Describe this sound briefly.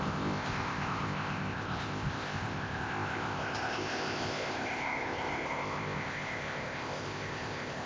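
Steady outdoor background rush with a low hum, of the distant-road-traffic kind.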